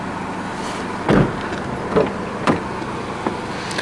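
A car door of a 2009 Nissan Qashqai shut with one heavy thump about a second in, followed by a couple of lighter knocks and clicks over a low steady hum.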